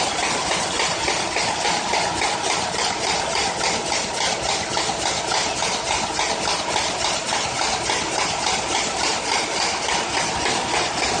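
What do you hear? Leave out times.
ZF280B wallet-envelope and paper bag making machine running.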